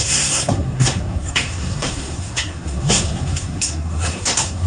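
Two people eating pork ribs: chewing, smacking and gnawing meat off the bone, heard as irregular short wet clicks and rasps.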